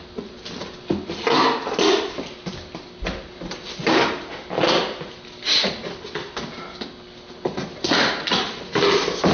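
A new radiator's cardboard box and packing being opened and handled by hand: irregular rustling, scraping and tearing, about a dozen short noisy strokes.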